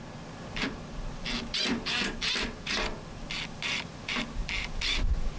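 A series of irregular sharp clicks and clatters, about a dozen over a few seconds, from small metal and plastic parts being handled as a microwave oven is taken apart.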